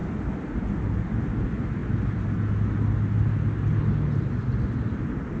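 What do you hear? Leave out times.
Outdoor riverbank ambience: a low, steady rumble of wind on the microphone.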